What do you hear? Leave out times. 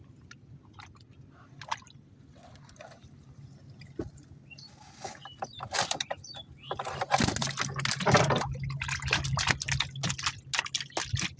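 Freshly caught fish flapping and thrashing in the shallow water in the bottom of a wooden boat.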